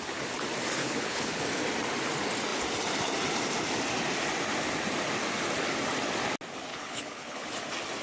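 Shallow river with a strong current rushing over stones in a steady wash, breaking off for an instant about six and a half seconds in.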